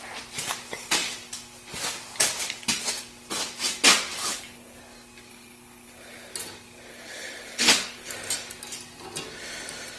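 Hand file scraping on the steel trigger of a Death Klutch gopher trap in a vise, in short irregular strokes, filing the trigger so it seats between the spring's coils. The strokes come thick in the first half, pause, and one sharp stroke follows near the end.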